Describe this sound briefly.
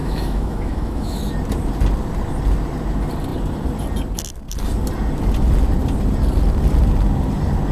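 Motorhome driving along an open road, heard from inside the cab.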